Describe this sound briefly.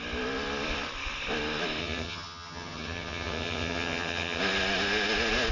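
Dirt bike engine under way off-road.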